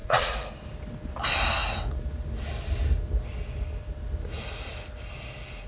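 A person breathing audibly in the quiet, four separate breaths over about five seconds.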